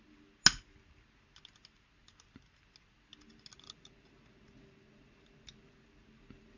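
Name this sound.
pliers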